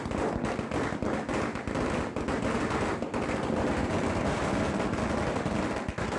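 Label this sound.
firecracker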